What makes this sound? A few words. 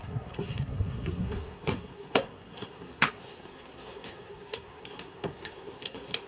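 kitchen utensils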